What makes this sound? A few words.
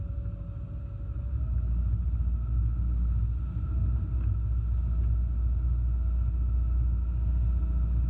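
boat engine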